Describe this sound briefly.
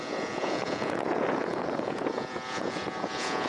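Propeller engine of an NDN Firecracker flying past.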